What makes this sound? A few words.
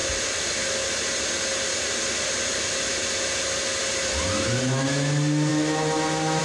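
sander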